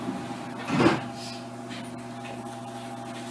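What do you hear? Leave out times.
Steady hum of a Tama Toshi Monorail 1000 series car's onboard electrical equipment while the car stands still.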